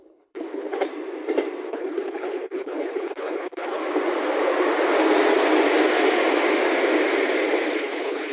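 Rushing rail noise as a goods train of covered wagons passes close on the next track, heard from a moving passenger train. The noise starts abruptly just after the opening, with a couple of sharp clicks soon after, and grows louder midway as the wagons go by.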